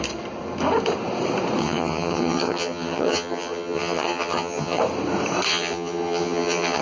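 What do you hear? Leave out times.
A cardboard shipping box being cut open with a box cutter and handled: scraping and rustling of cardboard, tape and paper, with sharp clicks and knocks from the cutter and the box against the desk.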